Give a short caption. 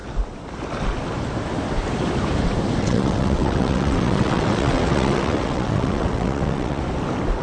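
Small surf waves washing and foaming over the shallows.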